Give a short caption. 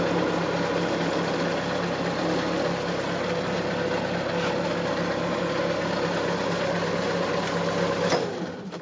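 Argo ATV engine running steadily.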